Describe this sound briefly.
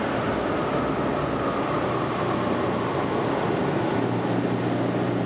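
Blanchard 26HD-48 rotary surface grinder being switched off: coolant splashing into the tank under the hum of the running machine.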